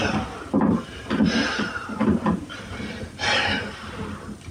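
Scattered knocks and clicks of hardware and hand tools being worked on a plastic kayak hull, with heavy breathing.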